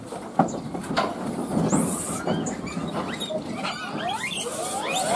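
A troop of Japanese macaques calling in excitement at feeding time: many short, high squeaks and chirps overlapping, growing busier through the second half. Two sharp knocks sound about half a second in.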